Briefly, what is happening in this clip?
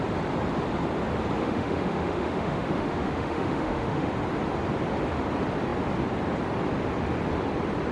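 Rushing mountain stream, whitewater tumbling over boulders in small cascades, a steady unbroken rush.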